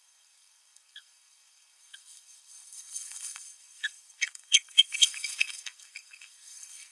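Osprey alarm calling: a run of short, sharp, high chirping calls, a few at first and then densest from about three and a half to five and a half seconds in, over a hiss. These are the calls of a territorial dispute with intruding ospreys.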